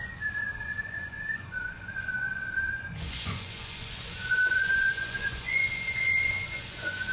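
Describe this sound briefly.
A person whistling a slow tune, held notes that step up and down in pitch.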